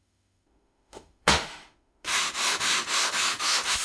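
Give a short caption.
Hand sanding a wooden board with a sandpaper block.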